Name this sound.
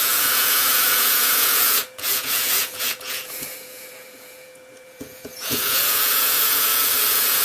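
power screwdriver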